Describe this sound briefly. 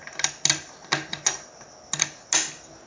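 Plastic Lego pieces clicking and clattering as a hand picks through them and presses small pieces onto a build: scattered sharp clicks.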